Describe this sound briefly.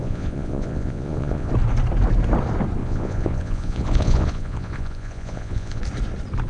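Mountain bike riding down a rough singletrail: tyres running over dirt and rocks, with the rattle and clicking of chain and frame and wind on the microphone.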